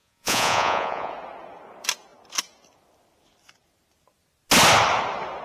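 Two blasts from a pump-action 12-gauge shotgun, about four seconds apart, each ringing out for over a second. Between them, two sharp clicks half a second apart as the pump is racked back and forward to chamber the next shell.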